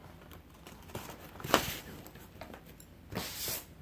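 Handling of a vinyl record's jacket and sleeve: a sharp click about two seconds in, then a brief papery swish near the end.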